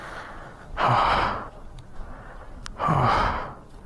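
Heavy breathing: two long, deep breaths out, about two seconds apart, from a person short of breath in the thin air at high altitude. There is a single small click between them.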